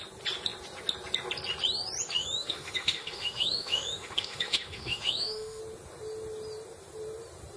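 Java sparrow singing: a quick run of clicks mixed with short, high, rising whistled notes, ending about five seconds in.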